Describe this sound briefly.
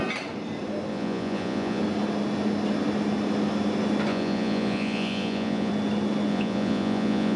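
Standing ÖBB Taurus electric locomotives running with a loud, steady whirring noise and a low hum.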